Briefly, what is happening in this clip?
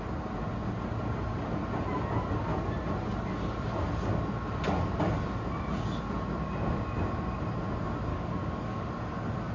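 Meitetsu electric train running, heard from the driver's cab: a steady rumble with a faint whine, and a few clicks of the wheels over rail joints.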